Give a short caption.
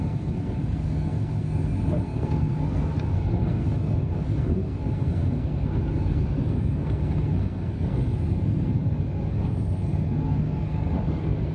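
Running sound inside the motor car of a JR 103 series 1500 subseries electric train (MoHa 102-1512) under way: a steady traction-motor and gear hum over the rumble of wheels on rail, with occasional faint clicks at rail joints.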